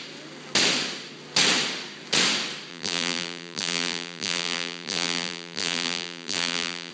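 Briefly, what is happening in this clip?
Megavolt sparks from a two-story Van de Graaff generator striking a metal Faraday cage.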